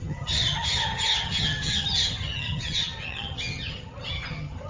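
Yellow Indian ringneck parrot giving a rapid run of shrill squawks starting about half a second in, about four or five a second, trailing off, with a couple more near the end.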